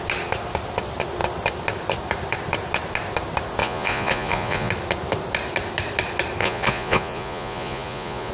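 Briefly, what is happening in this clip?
Short-handled axe chopping at a piece of wood on a chopping stump, shaping a wooden splitting wedge.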